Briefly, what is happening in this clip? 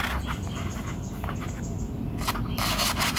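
Tools being slid into a nylon tool belt pouch: scattered rubs, scrapes and light knocks of a plastic utility knife and screwdrivers against the nylon fabric.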